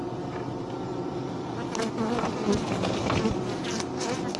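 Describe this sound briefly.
Honey bee colony humming steadily inside a frameless wooden Japanese box hive.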